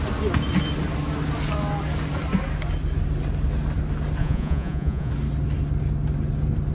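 Shuttle bus engine running with a steady low hum, heard from on board, with a few light clicks and a low thump near the end.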